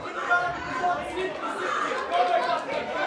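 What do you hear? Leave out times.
Boxing crowd shouting and chattering, many voices overlapping.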